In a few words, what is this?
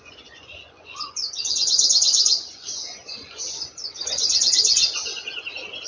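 bird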